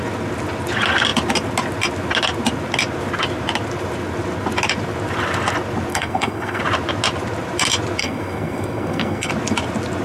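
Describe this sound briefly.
A metal spoon tapping and scraping on food containers as porridge topping is spooned onto overnight oats.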